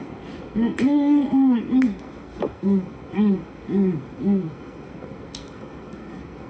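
A woman humming a tune with her mouth closed, in two runs of short rising-and-falling notes, with a few sharp clicks between them.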